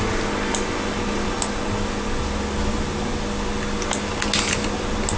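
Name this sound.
computer keyboard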